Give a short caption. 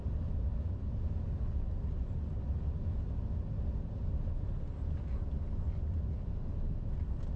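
Volvo FH 460 truck's 13-litre six-cylinder diesel running steadily on the road: an even, low drone that holds one pitch throughout.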